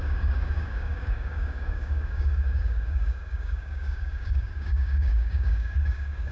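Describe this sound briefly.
Twin-section M62-series diesel locomotive passing at the head of a train.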